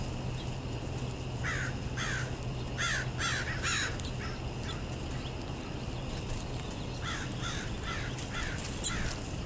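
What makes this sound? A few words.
sparrow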